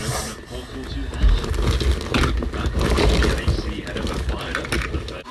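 Handling noise from a phone camera being picked up and moved: low rumbling bumps and scraping rubs against the microphone, with scattered light clicks.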